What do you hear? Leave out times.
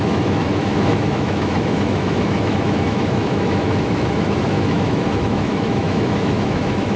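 John Deere S770i combine harvester running steadily, a constant machine noise at an even level with several steady tones in it.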